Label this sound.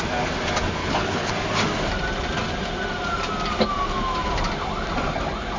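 ambulance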